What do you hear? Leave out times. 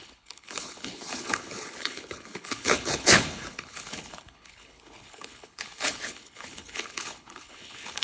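Padded paper mailer envelope being handled and torn open by hand: irregular crinkling, crumpling and tearing of paper and padding.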